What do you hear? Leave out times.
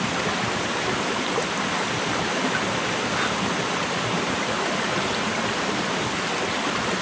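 Flowing water rushing steadily, with a few faint clicks.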